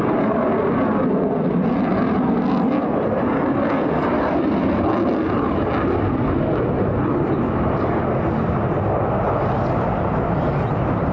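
F-22 Raptor's twin Pratt & Whitney F119 turbofan engines giving loud, steady jet noise as the fighter flies its display.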